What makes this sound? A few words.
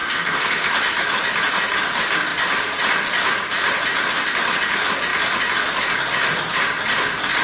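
clicking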